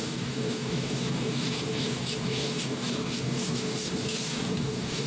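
Microfiber rag rubbing over a Glock pistol's steel slide: faint, irregular soft rubbing with light handling clicks, over a steady low background hum.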